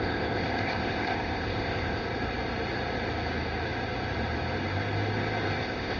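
Eton Elite 750 shortwave receiver's speaker giving steady static and band noise while it is tuned through empty frequencies in single-sideband mode, with a few faint ticks about half a second in.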